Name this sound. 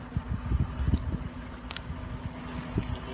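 vehicle engine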